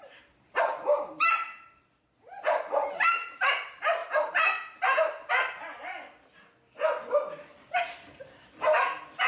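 Dogs barking territorially at an intruding palm civet, in quick runs of barks separated by short pauses.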